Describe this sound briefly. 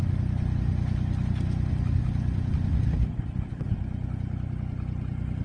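A small tractor engine idling steadily.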